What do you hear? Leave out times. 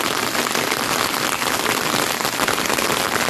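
Steady rain falling, a dense, even spread of countless small drop hits.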